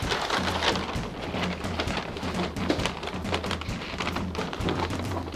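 Large sheets of paper rustling and crinkling as they are rolled up and handled on a table, with scattered movement noises over a low, steady hum.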